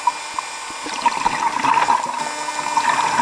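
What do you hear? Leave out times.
Scuba diver's breathing heard underwater.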